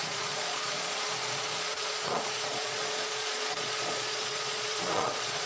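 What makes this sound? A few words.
electric motor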